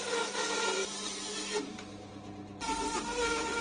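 A bandsaw running with a steady buzzing hum as its blade cuts a small wooden block along a traced figure outline. The tone shifts about two-thirds of the way in.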